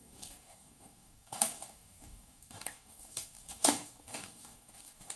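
Scissors snipping through the seal of a small cardboard product box, and the box being handled: a few sharp clicks and snaps, the loudest about one and a half seconds in and again near four seconds.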